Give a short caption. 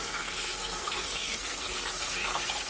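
Batter-coated, chicken-stuffed potato pieces deep-frying in hot oil over a low flame.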